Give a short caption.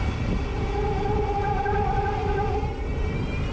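Steady rumbling noise with faint whining tones that waver slightly in pitch.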